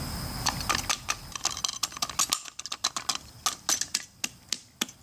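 Knife blades striking sharply again and again while hacking apart an orange bell pepper: a string of irregular clicks and taps, about four a second.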